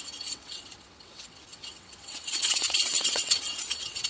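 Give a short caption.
Dry maple leaves crackling and rustling.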